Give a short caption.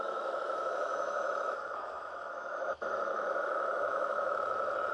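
Radio-controlled model Fendt tractor driving. Its drive gives a steady whine that drifts slightly up and down in pitch, with a few short breaks.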